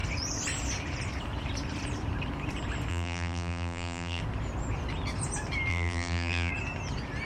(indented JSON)
{
  "title": "Berlin, Treptow, allotment garden area - birds in bush",
  "date": "2011-10-09 15:05:00",
  "description": "berlin treptow, allotment garden area, birds in bush, city sounds",
  "latitude": "52.48",
  "longitude": "13.47",
  "altitude": "34",
  "timezone": "Europe/Berlin"
}